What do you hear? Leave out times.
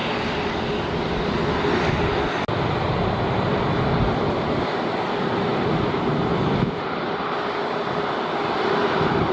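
Boeing 737-400's CFM56-3 turbofan engines running at low taxi power.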